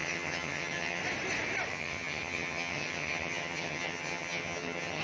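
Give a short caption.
A diesel locomotive hauling a passenger train rolls past close by at a station platform: a steady engine and wheel-on-rail noise.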